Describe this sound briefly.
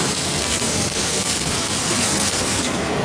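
Hand-held gas blowtorch flame hissing as it sears a raw steak in a metal tray, the meat sizzling.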